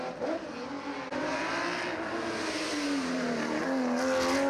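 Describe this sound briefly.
Porsche 911 rally car's air-cooled flat-six revving hard through a tight coned section, its pitch rising and falling with throttle and gear changes.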